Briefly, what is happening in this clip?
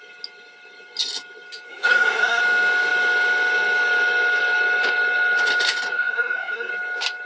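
Scallops sizzling in a hot skillet.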